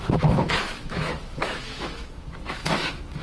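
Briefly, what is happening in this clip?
Cat digging in granular litter inside a plastic top-entry litter box.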